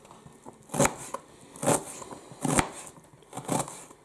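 Kitchen knife chopping an onion on a cutting board: four sharp knocks of the blade on the board, about one a second, with softer cuts between.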